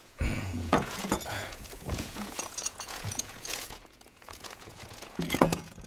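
Paper bag crinkling and rustling as it is handled and opened, with scattered small clicks. Near the end comes one louder knock, the loudest moment, as a small metal spherical gadget is set down or handled.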